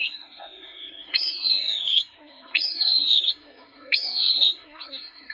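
Loud whistling: five sharp whistles about a second and a half apart, each shooting up in pitch and then sliding down, over a long held whistle that slowly falls.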